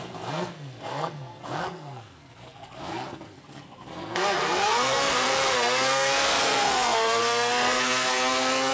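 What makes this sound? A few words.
rotary engine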